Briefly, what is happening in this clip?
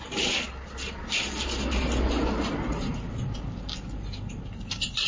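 Light metallic clicks and clinks from a long, thin steel sawmill band blade being handled and flexed.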